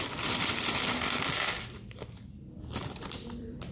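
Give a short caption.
Small plastic Lego pieces clattering and clinking on a table as they are poured out of a bag and sorted by hand.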